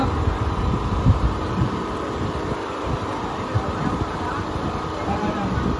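A steady mechanical hum with several pitches held throughout, under scattered voices of a crowd in the street.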